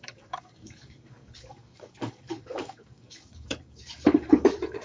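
Light clicks and knocks of hands and a tool working on a Yamaha 40 hp outboard motor's bracket while a fitting is fastened. The knocks grow busier and louder about four seconds in.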